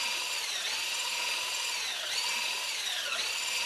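Handheld electric mixer whirring at speed as it beats eggs and sugar until frothy, its high whine sagging in pitch and recovering about three times.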